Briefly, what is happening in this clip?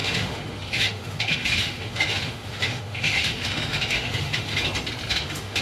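Cremated-remains pulverizer running: large ball bearings tumbling in its turning drum make a dense, irregular clinking and rattling over a low motor hum as they grind bone fragments to granular remains.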